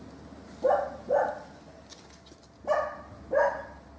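A dog left alone, barking: two barks about half a second apart, a pause of over a second, then another two, with a fifth starting at the very end. The barking is the sign of a lonely, isolated dog.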